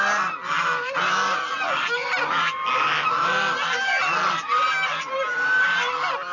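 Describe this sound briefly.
A flock of Chinese geese honking at close range, many calls overlapping.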